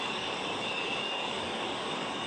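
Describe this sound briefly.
Boeing 747's turbofan engines starting up.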